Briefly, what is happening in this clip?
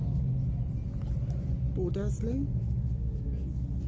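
Steady low rumble of a diesel-hauled passenger train running at speed, heard from inside the coach, with occasional faint clicks from the track.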